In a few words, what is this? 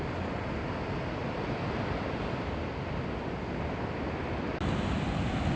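ocean waves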